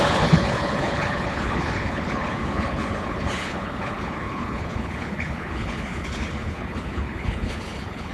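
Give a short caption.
Container freight train rolling past.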